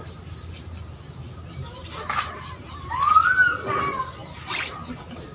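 Outdoor rural ambience: a thin, high call repeats at an even pace about every second and a half, like an insect or bird. About halfway through, one louder call rises and falls in pitch, and there are a couple of faint knocks.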